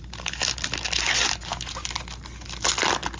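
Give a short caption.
Foil wrapper of a Panini Prizm baseball card pack being torn open and crinkled by hand.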